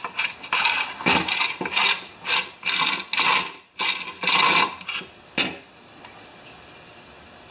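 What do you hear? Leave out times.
A recoil starter's plastic pulley and spring being fitted into and handled in its housing by hand.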